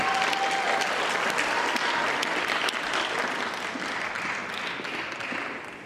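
Audience applauding as a dance couple takes the floor, the clapping dying away near the end.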